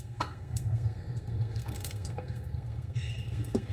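A dried red chilli frying in hot oil in a non-stick pan, giving a few faint scattered pops and crackles over a low steady hum.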